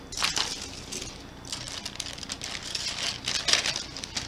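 Thin clear plastic packaging crinkling and rustling as small bagged items are handled, in irregular bursts, loudest about half a second in and near the end.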